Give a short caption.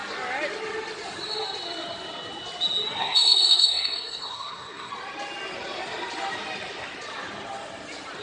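Hall ambience at a wrestling tournament: many overlapping voices from spectators and coaches, with scattered thuds.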